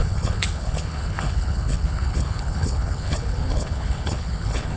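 A cricket chirping in a steady high-pitched rhythm, about two chirps a second, with a low rumble underneath.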